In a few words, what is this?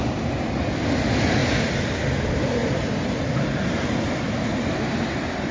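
ocean surf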